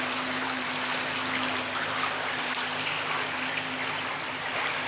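Small hire speedboat's engine running steadily at low speed, a low hum, with water rushing and splashing along the hull. A single sharp click about halfway through.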